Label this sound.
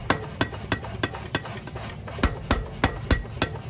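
power hammer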